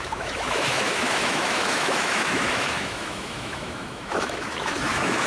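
Small waves washing in on a shallow beach: one wash swells and fades over about three seconds, and another builds near the end. There is a short thump about four seconds in.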